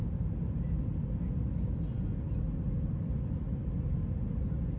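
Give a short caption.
Airbus A320-212 cabin noise in flight: a steady low rumble of engine and airflow noise with a faint steady hum above it.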